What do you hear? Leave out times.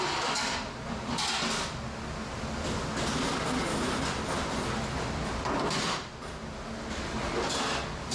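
Busy commercial dish room: a dish machine running with a steady low hum, under frequent clattering of dishes, trays and steel ware being handled on stainless steel counters.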